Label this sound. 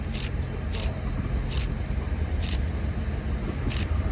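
camera shutter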